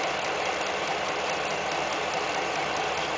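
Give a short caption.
Janome New Home 110 electric sewing machine running steadily at speed, its needle stitching rows of zigzag and decorative stitches with a fast, even mechanical clatter. It eases off slightly a few times.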